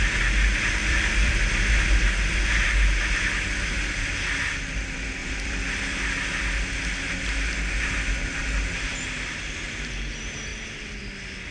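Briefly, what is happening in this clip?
Snowmobile engine running at speed along a trail.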